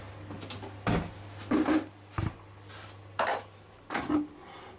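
A plastic mixing bucket with a wire handle knocking and clattering as it is carried and handled, a handful of separate knocks spread over a few seconds.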